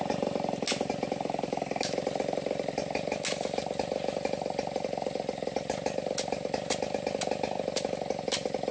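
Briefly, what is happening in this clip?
Stihl 070 two-stroke chainsaw running unattended at idle with its bar pinched in the cut, the engine note wandering slowly up and down.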